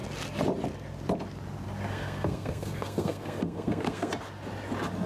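Cardboard packaging of a Dyson hair dryer being handled close to the microphone, with the outer sleeve sliding off the inner box: scattered scrapes, taps and knocks over a steady low hum.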